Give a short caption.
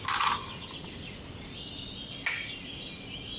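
Eggs being cracked and emptied into a glass bowl and a food-processor bowl: a series of sharp knocks, cracks and clinks of eggshell against glass and plastic. Faint birds chirp in the background.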